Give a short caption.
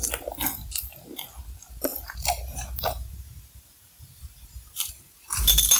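Close-miked chewing of a mouthful of macaron: many small crackles of the meringue shell and filling being worked in the mouth.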